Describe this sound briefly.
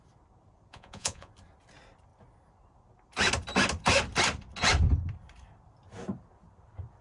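Cordless drill driving a long wood screw through a bench vice's base into a wooden bench, in short stuttering bursts as it labours against the load.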